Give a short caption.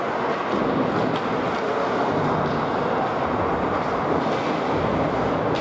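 Ice hockey game noise in a rink: a steady wash of skating and crowd sound with three sharp knocks of stick and puck play.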